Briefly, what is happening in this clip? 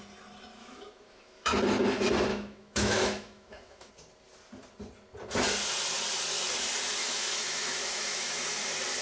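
A few loud clattering knocks from dishes being handled at the sink.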